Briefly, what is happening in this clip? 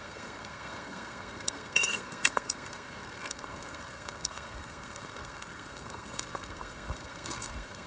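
Wood campfire burning: scattered sharp crackles and pops over a steady hiss.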